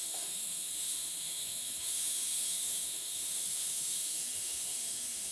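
Automatic metal-cutting band saw running through a metal bar: a steady high hiss of the blade in the cut over the machine's running noise, brightening for a while from about one and a half seconds in.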